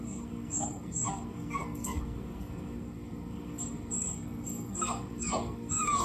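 A dog whimpering faintly in a run of short, high whines, several sliding down in pitch in the second half.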